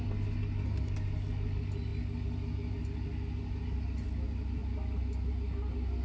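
Pickup truck engine running steadily, a continuous low hum, with the deepest part of the sound growing stronger about halfway through.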